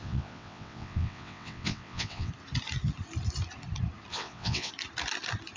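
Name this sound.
paper rustling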